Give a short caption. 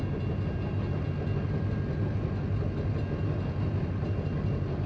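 Coal train of hopper cars rolling past at a steady pace: a continuous low rumble of wheels on rail, heard from inside a car.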